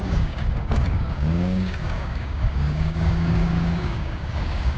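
Modified Toyota Land Cruiser's engine revving as it crawls over rocks: a rev rises about one and a half seconds in, and then the engine holds a steady, higher speed for about a second around three seconds in, over a constant low rumble.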